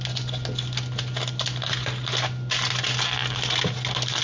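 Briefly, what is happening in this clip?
Aluminium foil and parchment paper crinkling and rustling as hands unwrap a foil parcel.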